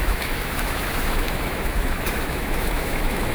萊萊地質區, Gongliao District - Sound of the waves
on the coast, Sound of the waves, Traffic Sound, Hot weather